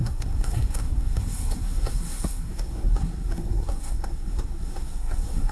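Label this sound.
turn signal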